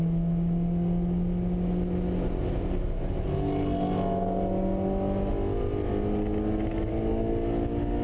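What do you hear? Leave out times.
Honda S2000's 2.0-litre four-cylinder engine heard from inside the cabin at track speed.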